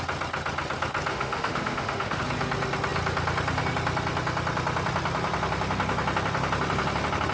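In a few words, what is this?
tractor engine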